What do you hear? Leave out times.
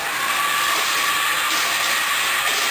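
R2-D2 Interactive Astromech Droid toy's electric drive motors whirring as it rolls forward, carrying out a spoken "go forward, four units" command.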